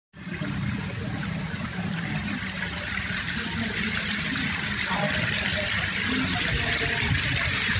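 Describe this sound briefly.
Water jets of a pool fountain splashing down into the shallow basin, a steady rush of falling water that grows gradually louder, with people's voices in the background.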